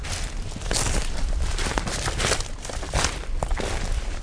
Rijeka, Croatia, Drenova Forest - Just Walking